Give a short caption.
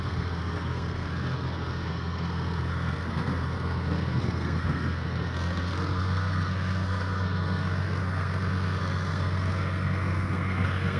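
Tractor engine running steadily at an even speed, a low constant hum.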